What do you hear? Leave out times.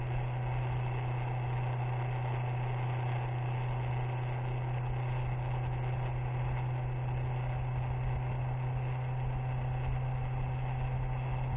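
Motorcycle engine running steadily while riding on a wet road, a constant low drone with no change in pitch, over steady wind and road noise.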